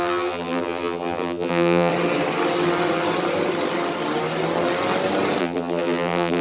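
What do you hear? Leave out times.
Several racing cars' engines running together at once, their pitches rising and falling as they rev and pull away.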